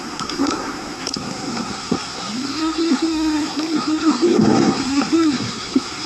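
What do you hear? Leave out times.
Underwater sound of a pool during an underwater hockey game: muffled gurgling and bubbling with scattered low thuds from the players and sticks.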